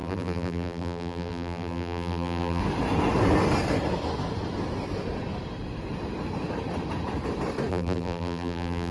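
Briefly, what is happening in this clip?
Freight cars of a manifest train rolling past, among them covered hoppers, a boxcar and tank cars: a steady rumble with wheels clacking over the rail joints, swelling in loudness a few times.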